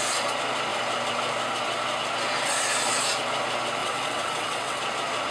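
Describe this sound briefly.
Electric bench sander running steadily while a thin piece of copper-tinted sheet steel is pressed against the sanding belt to smooth its edge. The rasping of metal on the abrasive comes in passes.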